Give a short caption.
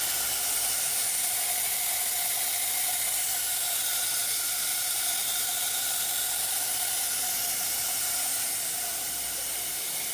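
Five-axis CNC router running as its head moves over the table.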